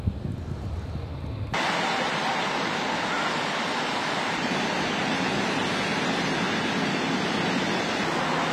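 Heavy downpour with wind buffeting the microphone, its deep rumble giving way suddenly about two seconds in to a steady, even rushing hiss of rain and water.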